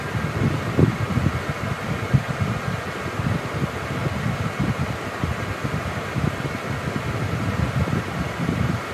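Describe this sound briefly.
A fan running steadily, with an uneven low rumble under its whir.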